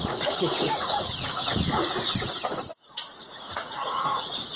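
Hens clucking, with chicks peeping in a brooder. After a sudden break, two sharp knocks come as a coconut is struck open with a blade.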